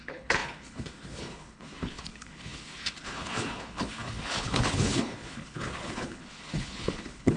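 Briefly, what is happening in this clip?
Large cardboard box being opened by hand: the lid and flaps scrape and rustle, with scattered knocks and clicks as the cardboard is handled.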